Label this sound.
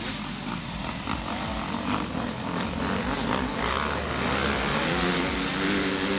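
dirt bike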